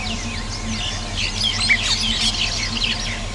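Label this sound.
birds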